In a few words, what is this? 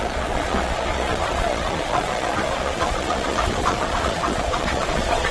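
steam train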